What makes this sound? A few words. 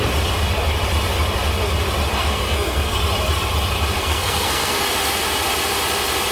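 steam locomotive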